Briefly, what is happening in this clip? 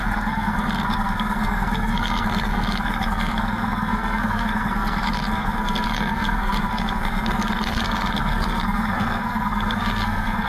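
Motorcycle engine running steadily at low speed, heard from a camera mounted on the bike, with other motorcycles riding close ahead in a column.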